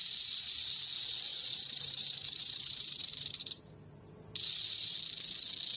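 Rattlesnake buzzing its tail rattle: a steady high buzz that breaks off for under a second about three and a half seconds in, then starts again.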